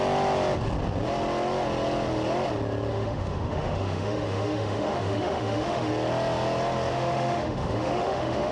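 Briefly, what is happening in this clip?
Dirt late model's Chevrolet 602 crate small-block V8 running hard, heard from inside the cockpit while lapping a dirt oval. The engine note rises and falls throughout, with several brief dips as the throttle comes off.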